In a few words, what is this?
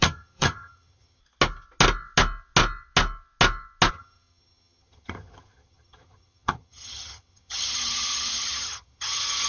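hammer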